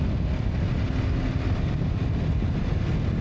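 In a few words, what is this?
motorcycle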